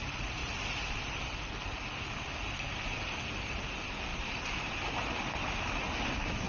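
Heavy lorry approaching at a distance, its engine and tyres slowly growing louder, over a steady high hiss.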